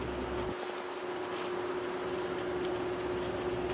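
A steady machine hum holding one constant tone over a noisy hiss, with a few faint clicks. The low rumble under it drops away about three-quarters of a second in and comes back near the end.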